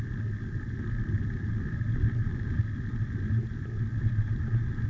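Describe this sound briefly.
Bicycle rolling fast downhill on a gravel track: a steady low rumble of tyres and wind.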